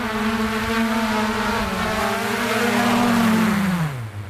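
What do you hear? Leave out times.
Small foldable quadcopter drone's propellers whining at a steady pitch while it hovers.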